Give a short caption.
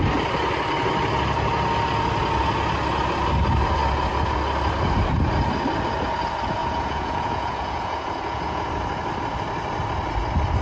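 Peterbilt semi truck's diesel engine running as it pulls a grain hopper trailer past and away on gravel.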